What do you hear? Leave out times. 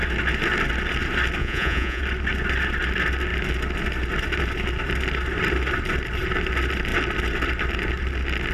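Steady engine, tyre and wind noise of a long-travel Ford Raptor prerunner truck driving over desert dirt, picked up by a camera mounted low on the truck.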